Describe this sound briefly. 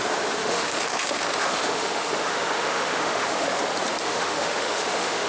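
Mountain stream rushing steadily over rocks.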